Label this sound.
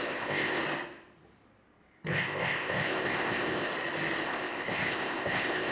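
sewing machine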